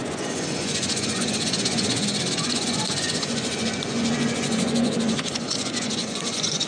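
Toothbrush bristles scrubbing a small toy part wet with soapy water: a soft, scratchy hiss with a couple of light clicks.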